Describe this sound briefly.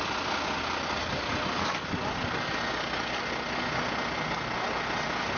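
A vehicle engine idling steadily, with a crowd of people talking over it.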